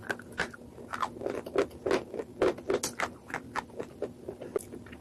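Close-up crunching and chewing of a piece of white slate, a rapid run of sharp, brittle crunches as it is bitten and ground between the teeth.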